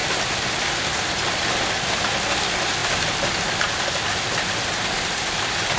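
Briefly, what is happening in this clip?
Heavy hail pelting a wooden deck and fence in a dense, steady, loud racket.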